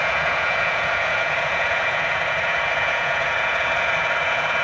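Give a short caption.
Model railway locomotive running on the layout: a steady mechanical whir with a constant high-pitched whine over it.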